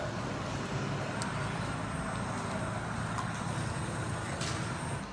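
Steady low rumble of background noise, with a few faint clicks.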